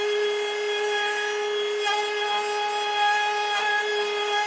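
Metabo HPT compact router running at full speed with a steady high whine, the bit cutting a shallow recess into the cabinet's top edge so a sink flange can sit flush; the pitch dips briefly as the bit bites in, about a second in and again twice later.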